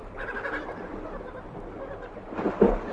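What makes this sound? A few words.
kittiwake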